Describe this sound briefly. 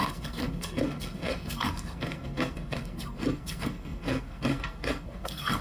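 Crushed ice being chewed.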